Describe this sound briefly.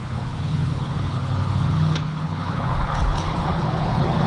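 A motor vehicle's engine running with a low, steady drone.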